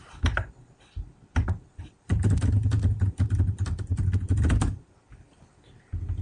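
Typing on a computer keyboard: a few separate key taps in the first two seconds, then a quick run of keystrokes lasting about two and a half seconds, and a brief tap or two near the end.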